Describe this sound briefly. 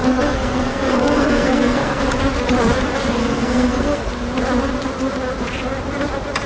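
Swarm of honeybees buzzing around an open hive and a bee-covered brood frame: a dense, steady hum whose pitch wavers. A few light clicks and knocks come through.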